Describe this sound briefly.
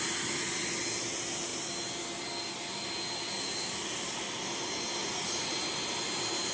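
A vacuum-type motor running steadily, a continuous rushing noise with a steady hum and a faint high whine.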